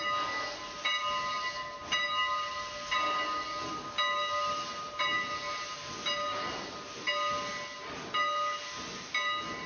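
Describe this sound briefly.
Steam hissing in the cab of a Baldwin 2-10-0 steam locomotive.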